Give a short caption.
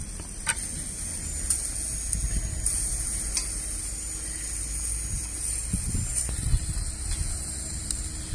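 Chicken and pepper kebabs on metal skewers sizzling over a charcoal fire: a steady hiss with a few sharp pops from the coals.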